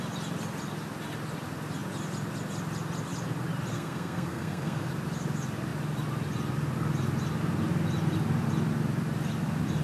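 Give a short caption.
Outdoor ambience with a steady low rumble and faint bird chirps, under the hoofbeats of a ridden horse.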